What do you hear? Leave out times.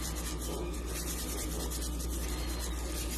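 Plastic spice shaker of chili-lime seasoning shaken over corn on the cob.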